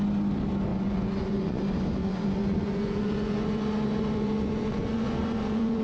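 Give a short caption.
1995 Honda CBR900RR's inline-four engine running hard at a fairly steady pitch through a long corner, heard from on board the bike over constant wind noise.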